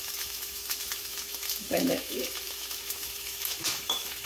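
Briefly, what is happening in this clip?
Carrots, onion and snow peas sizzling in oil in a nonstick frying pan while a wooden spatula stirs them, knocking and scraping against the pan.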